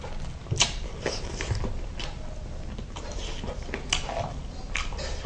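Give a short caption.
A person chewing and smacking while eating chicken wings and rice by hand: an irregular run of short mouth clicks and smacks.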